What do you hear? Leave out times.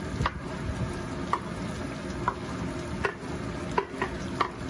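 Sliced red onions sizzling as they drop into hot oil in a pan, with a metal spatula scraping and sharply tapping on the wooden cutting board and pan about a dozen times.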